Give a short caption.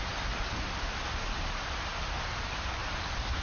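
Steady rain falling.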